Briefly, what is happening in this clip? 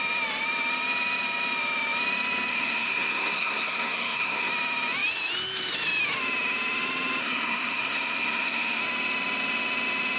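Ryobi One+ 18V brushless hammer drill running a hole saw into a wooden block on a 3Ah HP battery.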